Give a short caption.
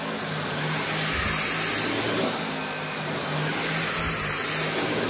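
Dyson V8 cordless stick vacuum running with its motorized brush head.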